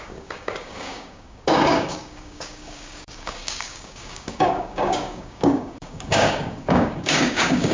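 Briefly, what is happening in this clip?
Metal clattering and knocking as a steel front carrier is fitted onto a scooter and a wire basket is set onto it, in irregular bursts of rattles and taps with short pauses between.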